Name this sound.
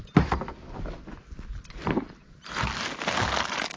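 plastic packet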